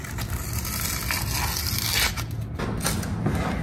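Old wallpaper being scraped and torn off a wall with a hand scraper, in short, irregular scrapes and rips.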